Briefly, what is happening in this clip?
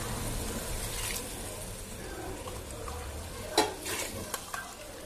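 Coconut milk poured from a steel tumbler into a pressure cooker of hot fried onions, mint and peas, splashing and sizzling as it meets the oil. A few sharp metal clinks of the tumbler and spoon against the pot.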